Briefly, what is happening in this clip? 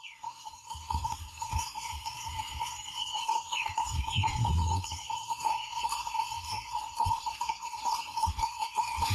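Many bells on a grazing flock of sheep clinking together continuously.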